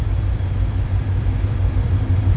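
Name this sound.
diesel locomotive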